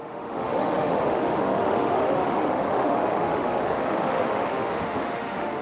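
Ocean surf breaking and washing up a sandy beach, a steady rush that swells about half a second in and slowly eases near the end.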